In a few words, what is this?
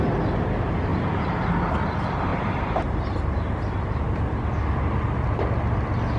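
climbing on steel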